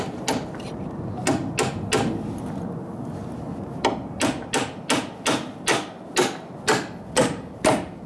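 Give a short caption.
Claw hammer driving a nail into a wooden roof board on a rafter.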